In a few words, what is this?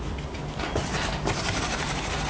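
paintbrush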